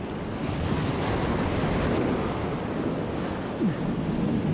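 Surf breaking and washing around a wader in 2 to 3 foot swells, with wind buffeting the microphone. The rushing wash swells louder about two seconds in.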